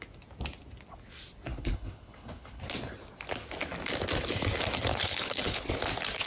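Light clicks of makeup brush handles being set down, then from about halfway a busy run of clicks and rustling as a hand rummages among brushes in a zippered makeup pouch.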